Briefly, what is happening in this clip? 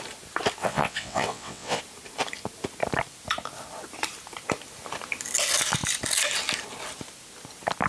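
Close-miked biting and chewing of dragon fruit: an irregular, steady run of small mouth clicks and smacks.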